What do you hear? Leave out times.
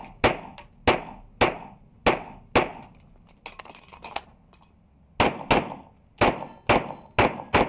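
Rapid handgun fire, mostly in quick double shots, each ringing briefly off the walls of an indoor range.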